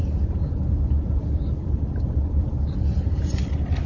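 Steady low rumble inside a parked car's cabin, typical of the engine idling.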